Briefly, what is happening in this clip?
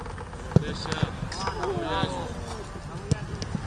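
Footballs being kicked on a grass pitch.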